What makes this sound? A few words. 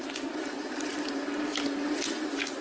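playing cards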